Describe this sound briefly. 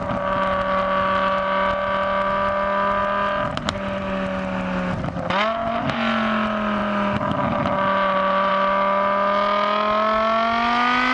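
BMW M6 engine running hard on track, heard from a hood-mounted onboard camera: mostly holding a steady pitch through corners.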